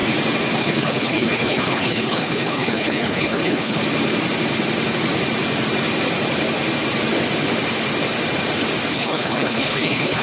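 Richpeace roll-to-roll CNC heating-wire sewing machine running: a steady mechanical hum and hiss with a faint high whine, without pauses.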